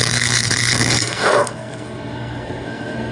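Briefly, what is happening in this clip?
Wire-feed welder arc crackling and buzzing as a bead is laid on a steel tie rod.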